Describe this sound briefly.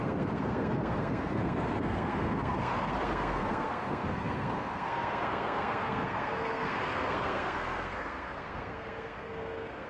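Wind rushing over the microphone of a bicycle-mounted camera, mixed with road and traffic noise, as the bike rides along a line of queued cars.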